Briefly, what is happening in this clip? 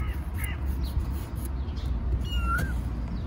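Young kitten meowing for its mother.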